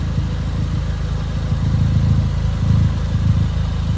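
Ford Fiesta ST's turbocharged four-cylinder engine idling steadily through an aftermarket Scorpion exhaust, a low even burble.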